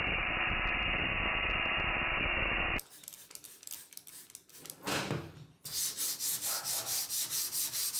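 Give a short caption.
A bench grinder's wire wheel running briefly.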